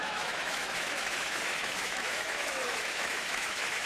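Studio audience applauding in response to a punchline: steady, dense clapping with a voice faintly heard over it midway.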